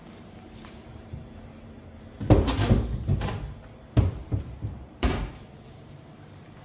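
A burst of bumps and clatter about two and a half seconds in, then three or four sharp knocks, the last about five seconds in.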